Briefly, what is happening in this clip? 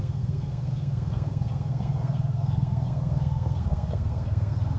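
Outdoor ambience.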